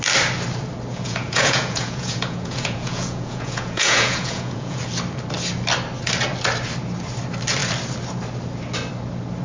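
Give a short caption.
Tarot deck being shuffled by hand.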